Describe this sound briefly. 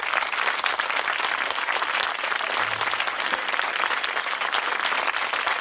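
A concert audience applauding, dense and steady throughout.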